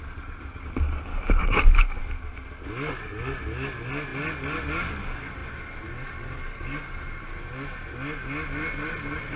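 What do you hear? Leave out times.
Arctic Cat two-stroke snowmobile engine running under a trail ride, its pitch rising and falling as the throttle is worked, under a steady rush of wind.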